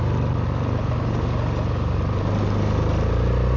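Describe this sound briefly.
ATV engine running under load while pushing snow with a front-mounted plow blade, its note rising and falling with the throttle.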